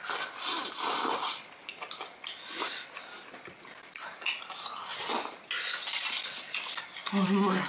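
Close-miked eating: metal chopsticks clicking and scraping against plastic dishes, with chewing of spicy rice cakes (tteokbokki). A brief hummed voice near the end.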